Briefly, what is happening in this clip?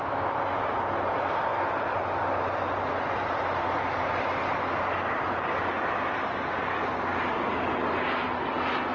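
Business jet with twin rear-mounted turbofans flying past low on landing approach: steady jet engine noise.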